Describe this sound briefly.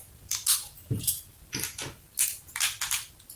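Plastic Lego bricks being handled and pressed together: a string of faint, irregular clicks and snaps, some in quick clusters.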